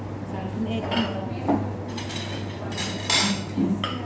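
Wooden pestle knocking and scraping in a clay mortar as som tam (papaya salad) is pounded and tossed: about half a dozen irregular knocks and clatters.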